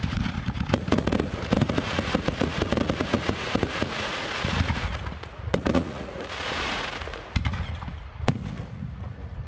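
Aerial fireworks shells bursting high overhead: several sharp bangs a second or two apart, with a dense crackling and hissing between them.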